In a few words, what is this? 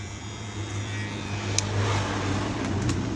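hair clipper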